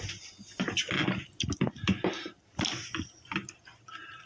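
Metal spoon stirring thick soup in a ceramic bowl: scattered light clicks and scrapes of the spoon against the bowl.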